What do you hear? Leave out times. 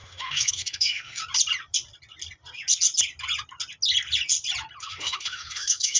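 Budgerigars chirping in a fast, continuous high-pitched chatter.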